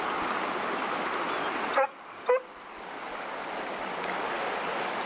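Mountain stream rushing steadily. A little over one and a half seconds in come two short, loud calls about half a second apart. After them the rushing returns more quietly and slowly swells again.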